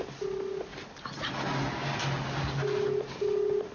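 Telephone ringback tone heard through the phone's speaker in a double-ring pattern: two short beeps, a pause of about two seconds, then two more beeps near the end. The call is ringing and has not yet been answered. Between the pairs there is a rustling noise with a low hum.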